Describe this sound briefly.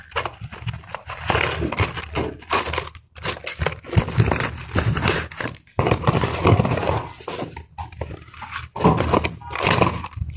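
A handmade paper snack bag and the paper cut-out pieces inside it crinkling, rustling and crunching in irregular bursts as they are handled and tipped out onto a table.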